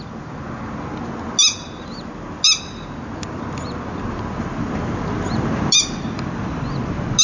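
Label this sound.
lapwing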